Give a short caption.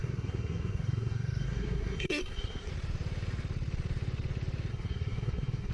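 Bajaj Dominar's single-cylinder engine running at low revs while the motorcycle rides slowly, a steady low pulsing.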